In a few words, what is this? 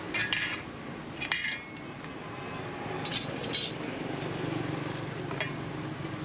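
kitchen utensils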